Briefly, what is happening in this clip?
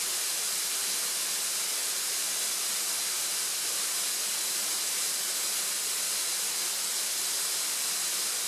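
Atlas Copco ZR200 two-stage oil-free screw compressor running unloaded: a loud, steady hiss of air.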